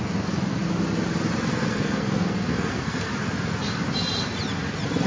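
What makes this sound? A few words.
traffic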